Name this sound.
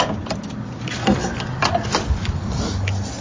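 clicks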